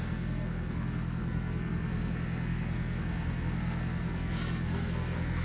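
Engine of a Schwing concrete pump running steadily at constant speed: a low, even drone.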